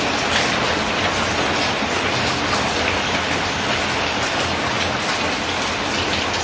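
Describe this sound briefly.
Steady rain falling on leafy plants: an even hiss with many small drop hits.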